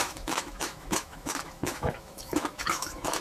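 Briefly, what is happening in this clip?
Eating sounds.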